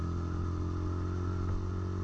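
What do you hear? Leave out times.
Lexmoto LXR 125's single-cylinder four-stroke engine running through an aftermarket Black Widow exhaust while riding. The engine note repeatedly climbs and drops with throttle and gear changes, with short dips between gears.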